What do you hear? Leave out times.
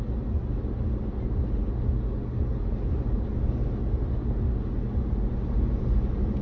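Steady low road and engine rumble heard inside a car's cabin while driving at highway speed.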